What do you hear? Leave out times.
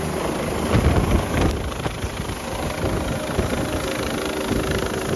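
Helicopter flying low overhead and coming in to land: a steady rotor and turbine din.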